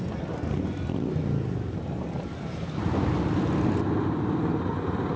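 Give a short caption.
Motorcycle engines, mostly Harley-Davidson V-twins, running and revving as bikes ride slowly past one after another.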